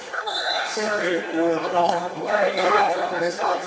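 Gym game sounds during a basketball game: a basketball being dribbled on a hardwood court, with players' and spectators' voices echoing in a large gym.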